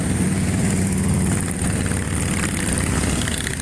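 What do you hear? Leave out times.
Motor vehicles climbing a hill road.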